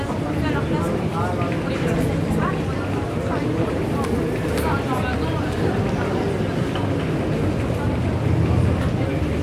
Fontaine de la Trinité, Pl. de la Trinité, Toulouse, France - coffee place
place, coffee, people talk, traffic, street, people walk
Occitanie, France métropolitaine, France, 5 November 2021, ~14:00